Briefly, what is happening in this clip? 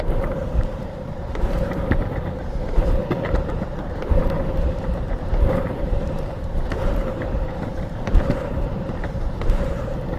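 Drop-through longboard wheels rolling on rough asphalt, a steady gritty roll with a constant hum.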